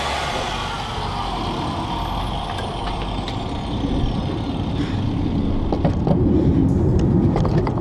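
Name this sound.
power tool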